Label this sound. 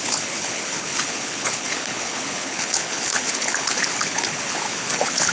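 footsteps in mud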